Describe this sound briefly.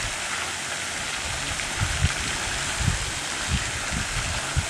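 Steady high hiss of outdoor pond-side ambience, with irregular low rumbles of wind buffeting the microphone.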